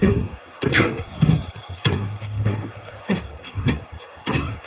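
A series of irregular knocks and clatters, roughly two a second, the loudest about a second in.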